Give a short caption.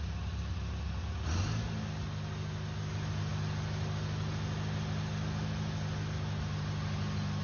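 1950 Farmall Cub's four-cylinder flathead engine running steadily, just started after restoration on a new carburetor.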